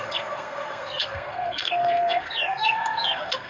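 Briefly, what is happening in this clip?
Chickens clucking and calling.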